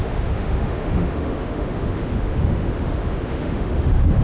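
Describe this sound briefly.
Wind rumbling on the microphone over the wash of sea water on a rocky shore.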